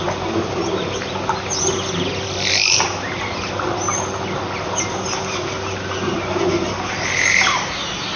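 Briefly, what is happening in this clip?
Wild forest birds calling: scattered short high chirps and quick down-slurred whistles, with a few sharper, louder notes, over a faint steady low hum.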